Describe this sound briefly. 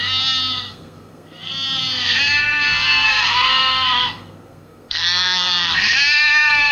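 Sheep bleating over and over.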